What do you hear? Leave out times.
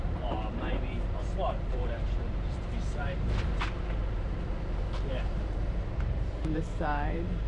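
Forklift engine running steadily at idle while it holds a fuel tank in place, with brief bits of talk over it.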